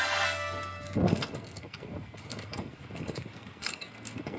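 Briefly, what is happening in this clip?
Irregular metal clicks and clanks as a pipe wrench works a transmission input shaft held in a lathe chuck; the lathe is not running.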